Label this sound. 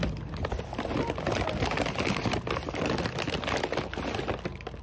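hair products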